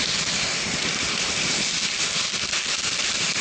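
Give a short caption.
Wood campfire crackling, with irregular sharp snaps and pops over a soft steady hiss.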